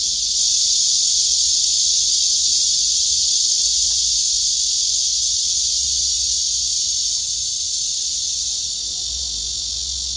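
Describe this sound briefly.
Male cicada singing.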